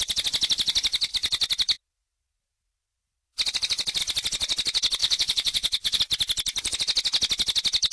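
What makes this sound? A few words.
crested jay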